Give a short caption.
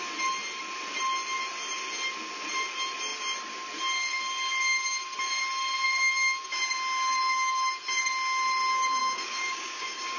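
CNC router spindle running with a steady high whine while its bit cuts into hardwood, over a continuous hiss of cutting.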